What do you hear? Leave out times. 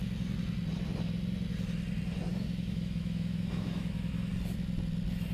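BMW F750GS parallel-twin engine, just started, running at low revs with the note wavering as the bike pulls away from the pump.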